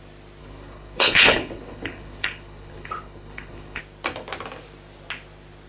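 A 9-ball break shot on a pool table: a loud crack as the cue ball smashes into the rack about a second in, then a scatter of smaller clicks as the balls knock into each other and the cushions over the next few seconds.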